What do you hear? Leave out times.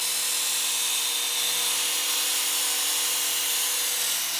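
Work Sharp Ken Onion Edition belt sharpener running with a Condor Selknam knife's steel blade pressed against its abrasive belt: a steady grinding hiss with a high whine over the motor's hum, as the belt takes off heavy stock and throws sparks.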